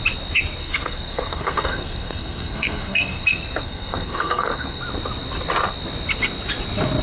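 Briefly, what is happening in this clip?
Forest ambience at dusk: a steady, high, pulsing drone of insects, with scattered short bird chirps and sharp clicks.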